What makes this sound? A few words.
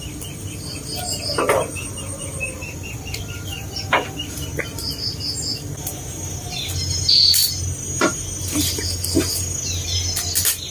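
insects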